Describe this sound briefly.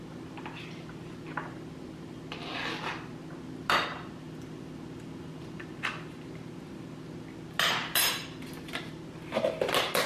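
A metal spoon clinking and knocking against a ceramic bowl as yogurt is scooped from a plastic tub, in scattered single taps.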